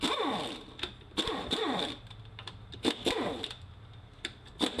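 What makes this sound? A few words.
air ratchet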